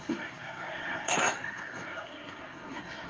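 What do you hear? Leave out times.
Metal clinks and knocks of a T-handle spark plug wrench being fitted and worked on a small two-stroke portable generator.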